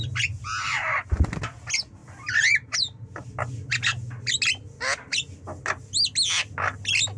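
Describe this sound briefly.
Javan myna calling nonstop: a fast, unbroken run of harsh squawks, clicks and whistled notes.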